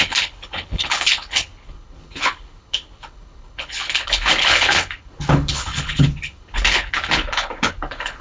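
Foil card pack crinkling and rustling as it is handled and opened, with irregular clicks and taps of hard plastic card cases handled and set down on a table.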